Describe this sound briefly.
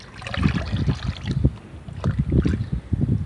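A red plastic mug scooping through a bucket of brown homemade liquid fertilizer.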